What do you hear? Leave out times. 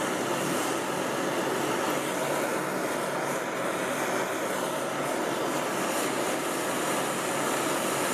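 Pre-war Hähnel No. 43 gasoline blowtorch burning at full flame, a steady, even rushing noise that holds unchanged throughout.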